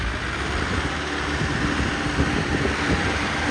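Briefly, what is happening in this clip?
Turbocharged, modified New Holland 5630 tractor's diesel engine running.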